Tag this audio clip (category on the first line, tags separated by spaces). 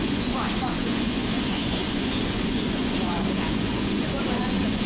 Soundscapes > Nature
alice-holt-forest nature natural-soundscape artistic-intervention raspberry-pi soundscape sound-installation modified-soundscape weather-data phenological-recording data-to-sound Dendrophone field-recording